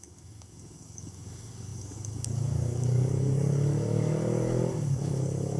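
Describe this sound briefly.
Kiln-dried kindling burning in a wood fire.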